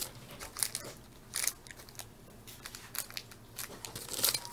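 Foil baseball card pack wrapper crinkling and crackling in gloved hands as the pack is opened and the cards slid out, in scattered short crackles, the loudest about four and a half seconds in.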